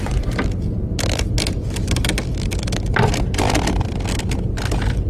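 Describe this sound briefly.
A brush scraping against a wooden post, with scattered small wooden clicks over a low, steady hum.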